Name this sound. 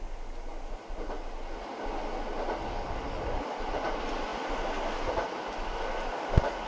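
train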